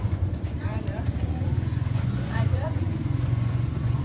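A steady low engine rumble, with faint voices over it about a second in and again past the middle.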